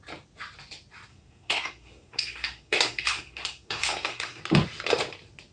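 Plastic cookie wrapper crinkling and crackling as it is cut with scissors and worked open by hand. The crackles are sparse at first and come thick and fast from about two seconds in.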